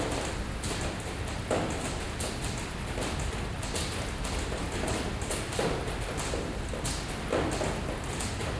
Raining in A Coruña recorded from a seventh floor. The microphone was pointing at a inner courtyard.